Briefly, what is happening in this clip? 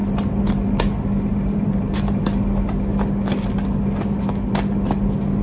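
Tarot deck being shuffled and handled by hand: a string of soft card flicks and taps, over a steady low hum.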